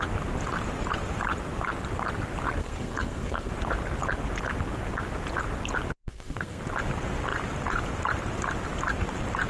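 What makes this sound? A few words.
puma drinking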